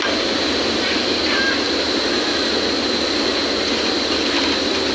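Industrial overlock (serger) machine running steadily while sewing a trial overlock seam along the edge of a cloth, with one sharp click about a quarter second in.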